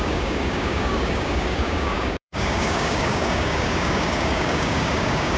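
Steady rushing outdoor noise of the forest, even and without distinct events, broken by a split-second dropout to silence about two seconds in.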